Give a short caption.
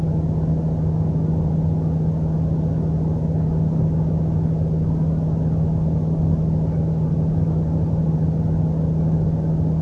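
A car cruising at a steady speed, heard from inside the cabin: an even drone of engine and tyre noise with a steady low hum.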